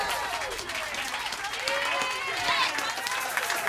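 Audience clapping and cheering, with drawn-out whoops and calls from voices over the scattered claps.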